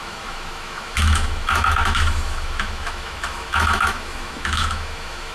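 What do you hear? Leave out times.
Typing on a computer keyboard.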